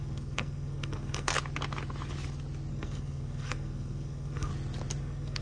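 Clear plastic binder pockets rustling and crinkling as they are flipped and handled, with scattered soft clicks, the busiest patch about a second in. A steady low hum runs underneath.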